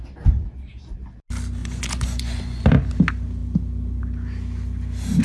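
Plastic slicker brush being handled: a few sharp clicks and a stretch of rustling near the end. A steady low hum begins about one and a half seconds in.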